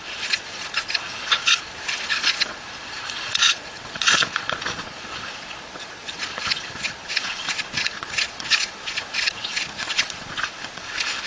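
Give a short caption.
Someone scrambling and stepping through a flooded mine passage.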